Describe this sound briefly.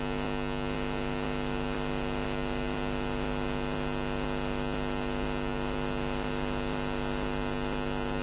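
Steady electrical mains hum: a stack of even buzzing tones over faint hiss, with no other sound.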